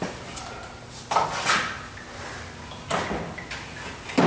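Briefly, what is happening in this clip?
Metal parts and tools clanking and rattling in about five short, irregular bursts as a snowmobile engine is worked free for removal.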